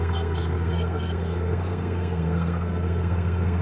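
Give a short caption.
Diesel engine of heavy earthmoving machinery running steadily, its pitch dipping and rising a little now and then as the load changes.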